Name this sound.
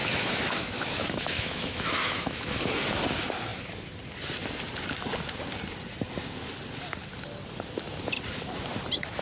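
rustling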